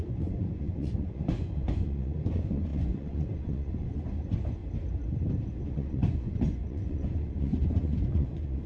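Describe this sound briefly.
A passenger train running, heard from an open door of the coach: a steady heavy rumble of wheels on rails with irregular sharp clacks as the wheels cross rail joints.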